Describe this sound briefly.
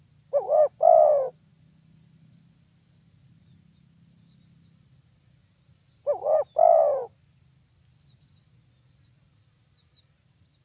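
Spotted dove cooing loudly, seven short phrases of two or three rolling coo notes each.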